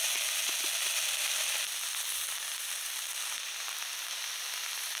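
Hanwoo beef sizzling as it cooks, a dense frying hiss with scattered pops. It is loudest at first and eases slightly about one and a half seconds in.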